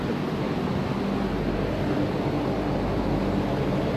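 Steady machine noise: a loud, even whoosh with a faint low hum, unchanging throughout.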